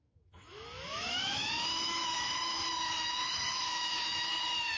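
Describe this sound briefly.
Electric motors and propellers of a DIY VTOL RC plane in flight: a high whine with many overtones that rises and falls with the throttle.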